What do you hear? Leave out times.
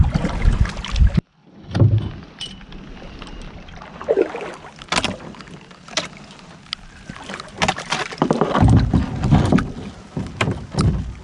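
A small boat being paddled with a double-bladed paddle: paddle strokes and splashing water over a heavy low rumble, with frequent short knocks.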